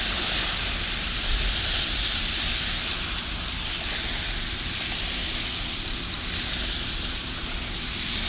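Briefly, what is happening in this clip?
Small ocean waves breaking and washing up a sandy beach.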